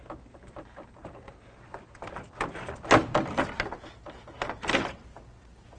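An aftermarket LED mesh grille being set into a pickup truck's grille opening: a run of hard clicks, knocks and scrapes, loudest around the middle and again just before the end, then dying away.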